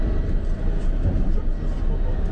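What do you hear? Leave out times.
London Underground District line train running at speed, heard from inside the carriage: a steady, loud rumble of wheels on track and traction motors.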